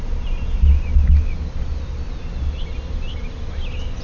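Songbirds chirping and singing with many short, quick notes, over a steady low rumble that swells briefly about a second in.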